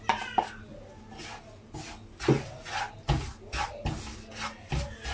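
Wooden spatula stirring dry semolina (rava) around a nonstick frying pan, a series of short scraping strokes as the rava is worked into the oil to roast.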